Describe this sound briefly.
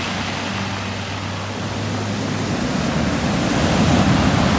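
Sea waves breaking and washing up over a shingle beach of small pebbles.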